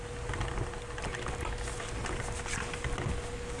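Light, irregular plastic clicks and knocks as an infant car seat is handled and fitted onto a stroller's mounting points.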